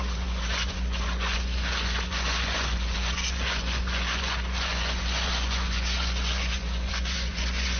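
Paper towel rustling and crinkling as it is rolled and folded around a fish, over a steady low hum.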